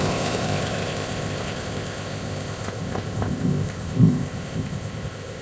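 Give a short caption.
Piper Cherokee light aircraft's piston engine and propeller running at low power while taxiing.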